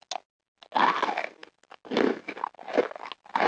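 Close-miked mouth biting into a pink candy, then chewing it: a short bite sound near the start, followed by four chewing bursts about three quarters of a second apart.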